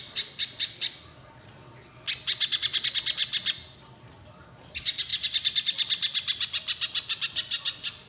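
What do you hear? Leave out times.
Little spiderhunter singing.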